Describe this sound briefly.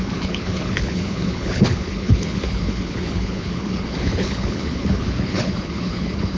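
Steady hum of a parked Boeing 737-700's cabin air system, a constant low drone, with a few short knocks and thumps.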